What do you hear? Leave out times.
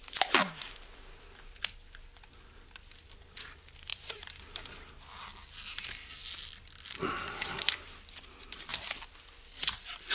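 Black electrical tape being pulled off its roll and wrapped tight around a rifle action and stock.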